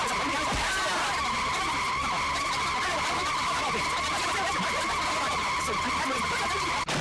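Car tyres screeching in one long, loud skid as the car swerves out of control, cutting off about seven seconds in.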